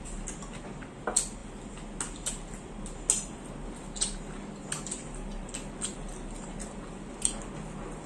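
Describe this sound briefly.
Eating at a table: metal forks and spoons clicking and scraping against plates, about ten irregular sharp clicks over a steady low room background.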